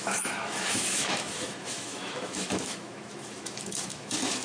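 Cardboard shipping boxes being handled and opened: a few separate knocks and scrapes of cardboard as the boxes are shifted and a flap is pulled, with a brief high squeak about half a second in.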